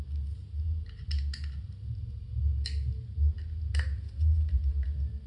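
Small screwdriver turning tiny screws through cardboard into a metal lens mount, with about four sharp metallic clicks between one and four seconds in, over a steady low rumble.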